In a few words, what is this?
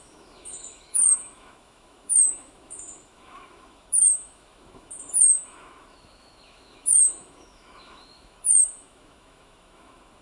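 meadow bunting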